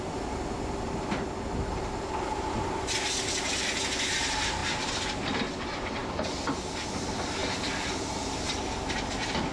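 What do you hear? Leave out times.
A heavy machine's engine running steadily with a constant whine, mixed with scattered metallic clanks and knocks.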